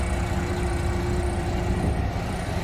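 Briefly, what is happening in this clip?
Road train's diesel engine idling with a steady low rumble.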